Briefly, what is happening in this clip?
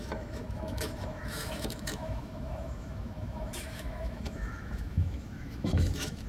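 Flat-blade screwdriver prying a radiator's plastic tank off its crimped metal header.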